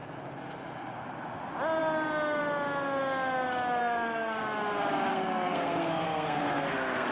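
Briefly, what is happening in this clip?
Fire engine siren sounding over the rumble of the truck and traffic.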